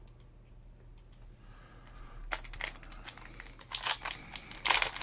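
Foil wrapper of a football trading-card pack crinkling and tearing as it is handled and torn open. Quiet for about the first two seconds, then the crackling builds and is loudest near the end.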